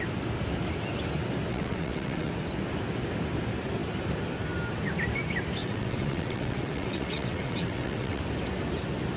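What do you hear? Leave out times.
Waterfall rushing steadily.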